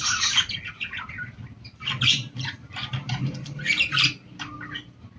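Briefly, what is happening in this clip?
Pet budgerigars chattering.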